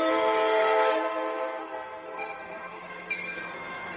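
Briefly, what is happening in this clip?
A passenger train's multi-note horn sounds four blasts, the last the longest, over a bell ringing at a steady rhythm.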